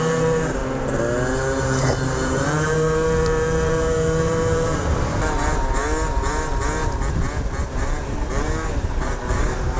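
Scooter engine revving while riding, its pitch swelling up and dropping again over and over, then held steady for a couple of seconds near the middle. Wind buffets the microphone.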